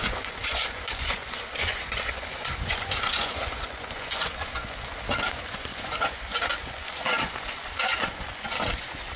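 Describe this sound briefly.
Rain hissing steadily, with irregular sharp knocks and clatter of handwork.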